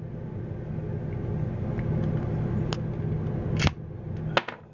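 Three sharp clicks and knocks of hands handling the plastic valve assembly and tools in the second half, over a steady low hum.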